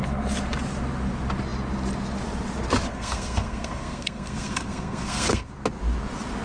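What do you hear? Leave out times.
Center armrest and console of a Mini Cooper Clubman being handled: a few clicks and knocks.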